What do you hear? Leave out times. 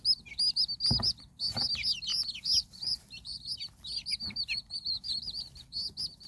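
Silkie chicks peeping.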